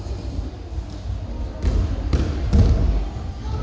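Dull thuds and footfalls of boys' feet and bodies on a padded wrestling mat, heaviest around two to three seconds in, in a large hall.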